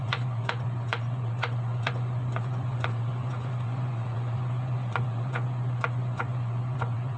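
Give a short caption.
A kitchen knife slicing bottle gourd.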